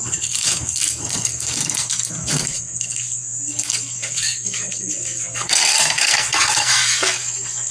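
Small clicks and taps of fingers handling and prying at a turbo broiler's small convection-fan motor as it is opened up, over a steady low hum. About five and a half seconds in comes a loud scratchy rustle lasting about a second, followed by a few more taps.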